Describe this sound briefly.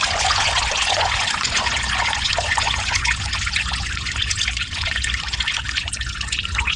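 Engine coolant pouring out of a disconnected coolant hose and falling from under the car.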